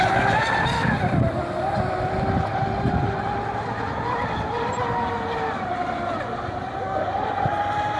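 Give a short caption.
Brushless electric drive of two large 12S Fine Design Marine Snack Attack radio-controlled catamarans whining at speed, the pitch rising and falling as the boats throttle and turn on the lake.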